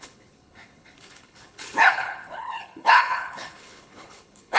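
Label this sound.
dog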